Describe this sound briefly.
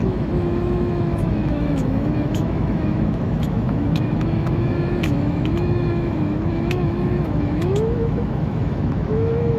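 Car cabin noise while driving through a motorway tunnel: a steady, loud rumble of engine and tyres, with a tone that wavers up and down in pitch.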